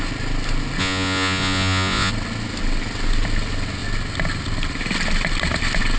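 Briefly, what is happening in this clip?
Suzuki DR-Z dirt bike's single-cylinder engine running while riding a rough dirt track, its note rising and falling with the throttle.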